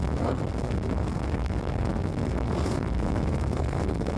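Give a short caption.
Moto Guzzi Eldorado's transverse V-twin, bored out to nearly 1000cc, running under way with heavy rushing wind noise.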